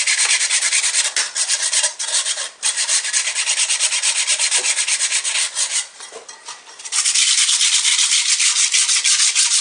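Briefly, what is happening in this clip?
Sandpaper rubbed by hand in fast back-and-forth strokes on the rusty steel frame of a loudspeaker, scrubbing off the rust: a scratchy hiss in spells, stopping briefly several times.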